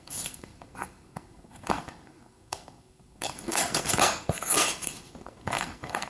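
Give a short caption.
Cardboard crispbread box being handled and fumbled at while trying to find how to open it: scattered rustles, scrapes and crackles.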